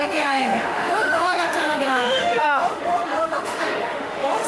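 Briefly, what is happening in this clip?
Women's voices talking over one another: a crowd's chatter with no single voice standing clear.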